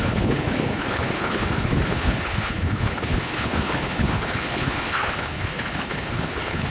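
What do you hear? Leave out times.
Wind rushing over the microphone of a camera carried by a skier going fast down a groomed run. It is a loud, steady rush of noise.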